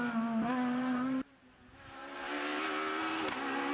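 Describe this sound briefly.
Rally cars racing past one after another on a tarmac special stage, their engines revving hard, climbing in pitch and dropping back at each gear change. There are abrupt changes between passes, and the last car is a Renault Clio rally car.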